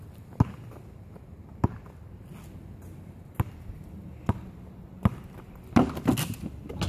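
Basketball bouncing on an asphalt street, single sharp knocks roughly a second apart, then a quicker cluster of louder knocks about six seconds in.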